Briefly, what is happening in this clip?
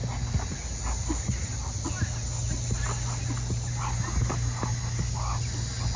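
Horse's hooves thudding irregularly on sandy arena footing.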